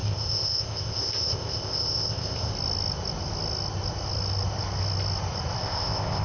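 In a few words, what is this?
insect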